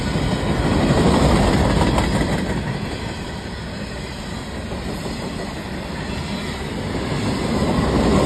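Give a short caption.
Covered hopper cars of a Canadian Pacific freight train rolling past close by: a steady rumble of steel wheels on the rails with clickety-clack over the joints. It swells louder several times as the cars go by.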